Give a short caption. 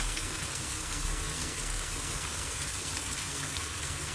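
Steady rain-like hiss over a low, steady drone: an ambient relaxation soundscape.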